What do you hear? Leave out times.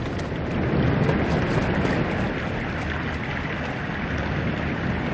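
Steady rushing noise of wind and water around wooden boats, with a low rumble under it.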